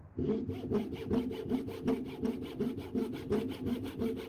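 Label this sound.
hand saw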